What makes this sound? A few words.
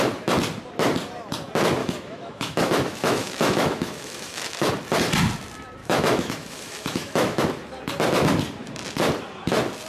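fireworks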